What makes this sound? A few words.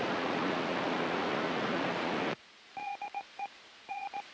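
radio receiver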